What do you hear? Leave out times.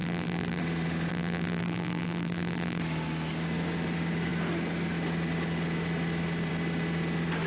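John Deere 110 tractor loader backhoe's diesel engine running steadily at raised revs while it drives the hydraulics for the backhoe boom, which swings and lowers.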